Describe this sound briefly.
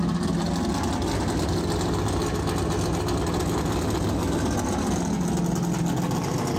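NASCAR stock car's V8 engine running loud and steady at idle.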